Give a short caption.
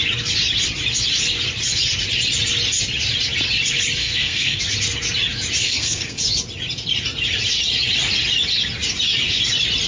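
Many small birds chirping continuously in a dense, overlapping chorus, with a steady low rumble beneath.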